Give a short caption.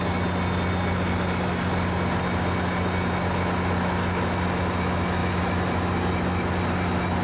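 MARC MP36PH-3C diesel locomotive's 16-cylinder EMD two-stroke engine running steadily with a deep, even drone.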